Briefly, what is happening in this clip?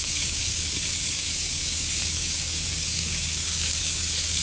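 Burger patties sizzling on a cast iron griddle over a wood fire: a steady frying hiss with a few faint pops.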